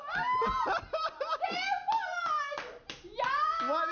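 Excited, high-pitched voices of young children and a woman, with hands clapping.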